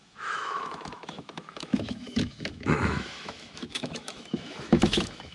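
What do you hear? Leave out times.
A small northern snakehead is netted beside a plastic fishing kayak.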